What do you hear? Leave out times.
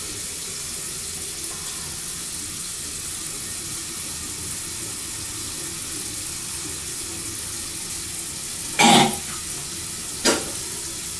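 Bathroom sink tap running steadily into the basin.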